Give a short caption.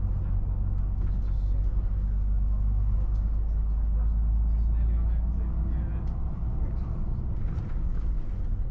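Volvo B9TL double-decker bus's six-cylinder diesel and ZF Ecolife automatic driveline running under way, heard inside the bus: a steady low rumble, with light rattles and clicks from the body.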